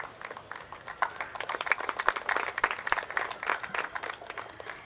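Audience applauding, the individual hand claps distinct.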